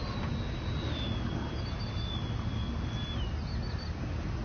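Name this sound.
ducted fan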